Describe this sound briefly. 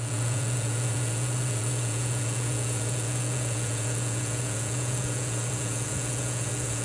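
13x40 manual metal lathe running with a steady low hum while a high-speed steel tool takes finish cuts on a 304 stainless steel bar.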